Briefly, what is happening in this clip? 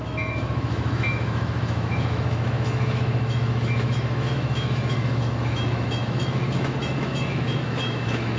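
Amtrak California EMD F59PHI passenger locomotive sounding its multi-chime air horn in a run of about five long blasts with brief breaks as it approaches and passes.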